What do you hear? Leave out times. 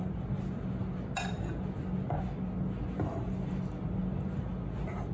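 Metal kitchen tongs clicking and clinking as grilled chicken pieces are picked up and set into a glass dish.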